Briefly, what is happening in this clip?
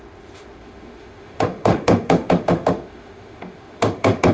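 Mallet driving a gouge into a green birch bowl blank: bursts of quick, sharp taps, several strikes each, with short pauses between bursts as the carver repositions the gouge.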